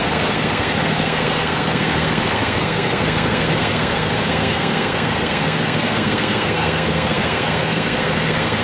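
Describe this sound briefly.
Band sawmill running with a steady drone while its vertical blade saws through a log of weru (Albizia procera) wood.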